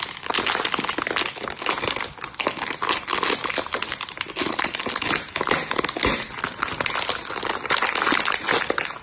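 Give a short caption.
Thin clear plastic wrapping crinkling as it is handled and slit open with a craft knife: a continuous run of small sharp crackles.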